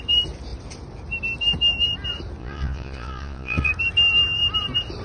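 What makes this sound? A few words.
whistling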